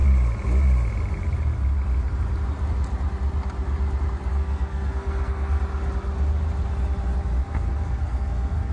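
Toyota 4A-GE 20-valve 'Silvertop' four-cylinder engine, set up with adjustable cam pulleys, revving up and down briefly, then settling into a steady idle about one and a half seconds in.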